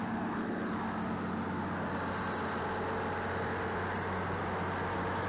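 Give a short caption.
International Harvester 1586 tractor's six-cylinder diesel engine being cranked and starting.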